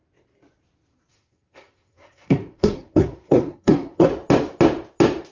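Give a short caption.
Small hammer tapping a metal keyhole escutcheon into place on a wooden drawer front, after a few faint clicks of handling.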